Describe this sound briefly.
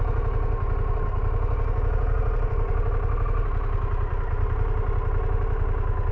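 Harley-Davidson Pan America's 1250 cc V-twin motorcycle engine idling steadily while the bike creeps along at walking pace.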